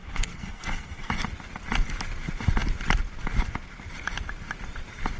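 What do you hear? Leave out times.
Mountain bike ridden fast down a dirt forest trail: tyres rumbling over the ground, with constant rattling and irregular sharp knocks from the bike as it hits roots and stones.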